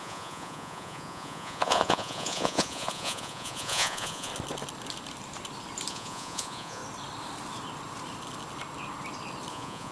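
A cluster of sharp clicks and rustles about one and a half seconds in, lasting a couple of seconds, over a steady outdoor hiss.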